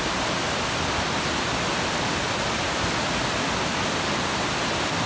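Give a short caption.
Rushing water of a waterfall and a rocky mountain stream: a steady, unbroken rush of water.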